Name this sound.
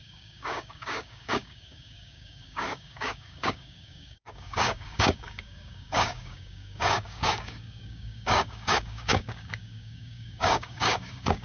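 rustling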